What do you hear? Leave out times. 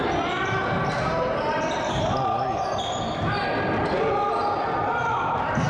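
Basketball game in a gym: a ball bouncing on the hardwood court and players' footwork amid steady crowd voices and shouting, echoing in the large hall.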